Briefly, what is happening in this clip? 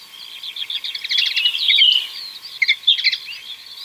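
Songbirds singing: a continuous, varied stream of quick chirps, twitters and short warbled phrases, dropping out briefly a couple of times.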